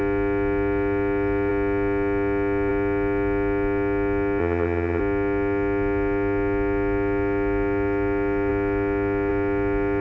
Maintenon, France - Power station
A power station makes an horrible noise. Microphones are put inside the holes of the door.